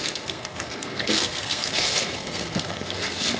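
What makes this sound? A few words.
motorcycle handling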